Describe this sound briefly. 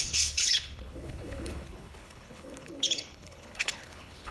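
A flock of budgerigars chirping and chattering, with wing-flapping as birds flutter about.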